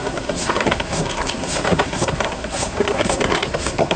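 Hands pressing and working a wood-mounted rubber stamp down onto paper and a paper towel: faint rustling with scattered light clicks and scrapes, several a second.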